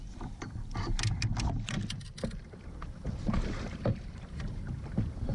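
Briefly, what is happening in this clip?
Water splashing and sharp knocks and clatter against a fishing kayak as a hooked fish is gaffed alongside.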